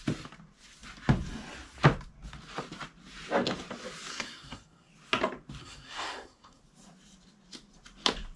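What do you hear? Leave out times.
Handling and opening a cardboard headphone box: irregular taps, scrapes and rustles of card and paper.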